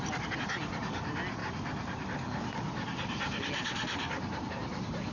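A dog panting hard and fast close to the microphone, in quick rhythmic breaths that come in two spells, the second, about three to four seconds in, the louder.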